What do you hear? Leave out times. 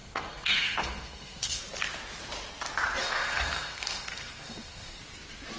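Snooker balls clicking as the black is potted.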